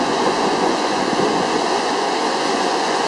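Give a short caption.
Heavy ocean surf breaking and washing over a rock reef.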